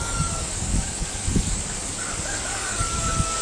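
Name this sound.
rooster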